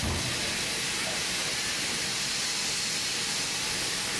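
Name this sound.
steam locomotive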